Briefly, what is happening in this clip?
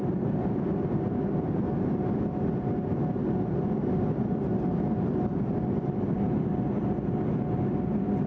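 Steady drone of an Airbus A340-600's Rolls-Royce Trent 500 engines and rushing air, heard inside the cabin from a seat over the wing during the climb after takeoff. A constant hum runs through it, with no change in level.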